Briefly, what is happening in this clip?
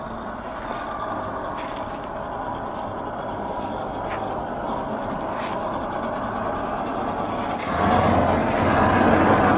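1/10-scale RC crawler with a 540 45T brushed motor driving over gravel, its motor and gears whining under the crunch of the tyres, growing steadily louder as it comes closer.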